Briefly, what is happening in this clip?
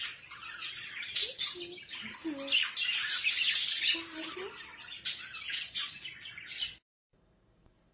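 Budgerigar warbling: a long run of quick high chirps, clicks and chatter.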